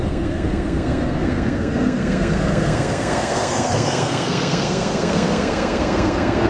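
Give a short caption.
Boeing 767 twin turbofan engines running at high power as the jet rolls away down the runway: a steady jet noise with a thin high whine that fades out.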